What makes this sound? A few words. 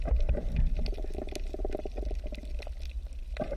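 water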